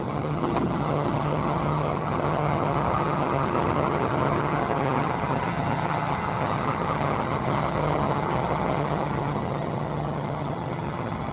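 Scania K360IB coach pulling away close by, its engine and road noise swelling as it moves past and easing off slightly near the end.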